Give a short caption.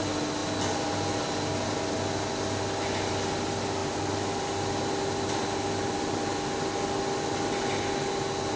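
Double-layer plastic sheet co-extrusion line running: a loud, steady mechanical whir of its motors and drives, with several steady tones and a few light clicks.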